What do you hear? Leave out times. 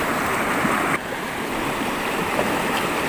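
A swollen, muddy forest river in flood, rushing steadily over rocks.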